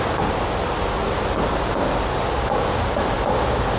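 A stylus writing on an interactive display screen: faint taps and light rubbing as words are written, about five soft ticks spread across the few seconds.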